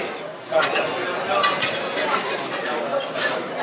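Several sharp clinks of glass and metal as bar tools and bottles are handled: a steel jigger tipped into a mixing glass, and bottles set down and picked up. Under them runs the background chatter of a busy bar.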